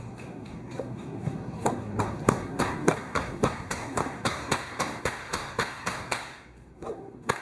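A whip being cracked over and over in a quick, even rhythm, about three cracks a second, then a single crack near the end.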